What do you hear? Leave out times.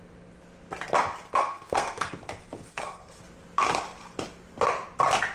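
Speed Stacks plastic sport-stacking cups clacking and sliding against each other as they are rapidly stacked into three-cup pyramids and collapsed back down on a mat, in quick irregular runs of sharp clicks.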